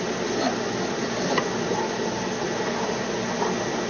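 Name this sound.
room noise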